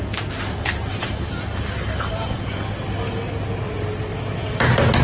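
Three quick knocks of a hand on a wooden double door near the end, over a faint steady background hum.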